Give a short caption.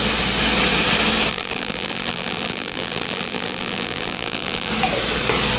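Sliced chicken breast sizzling as it fries in a flat pan, with swells in the sizzle now and then as the pieces are stirred with a silicone spatula. The sizzle slowly gets quieter as the chicken cooks through.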